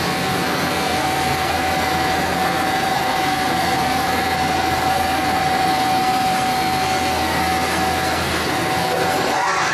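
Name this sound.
factory machinery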